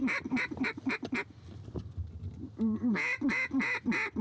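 Duck call blown by a hunter: quick runs of loud quacks, about five a second, each note falling in pitch, with a short break about one and a half seconds in before the calling starts again.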